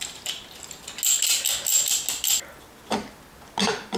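Small metal parts of a drill arbor clinking and rattling as an abrasive stripping disc is fitted and tightened onto it: a quick run of metallic clicks about a second in, then two softer knocks near the end.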